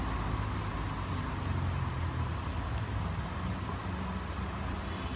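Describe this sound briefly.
Steady road traffic rumble with a low engine hum running under it.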